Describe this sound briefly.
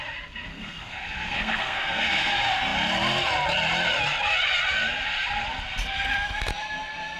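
A car doing donuts: its tyres screech on the asphalt while the engine is revved up and down over and over.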